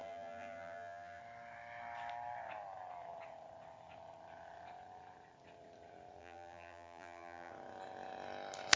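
A model airplane's 35cc DLE two-stroke petrol engine droning in flight, its pitch dropping a little about two and a half seconds in and wavering after that. A single sharp knock near the end is the loudest sound.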